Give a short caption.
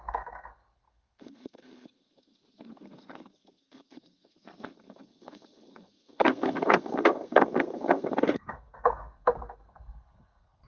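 Skateboard on concrete in a string of kickflip attempts: the board's wheels rolling.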